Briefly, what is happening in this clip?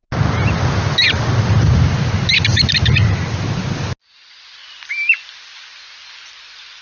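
Ruddy turnstones giving short chattering calls over wind rumble.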